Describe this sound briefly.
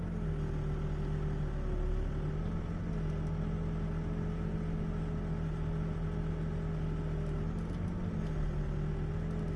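Backhoe's diesel engine running steadily while digging, heard from inside the cab.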